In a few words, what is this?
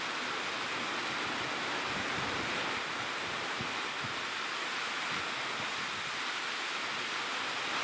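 noise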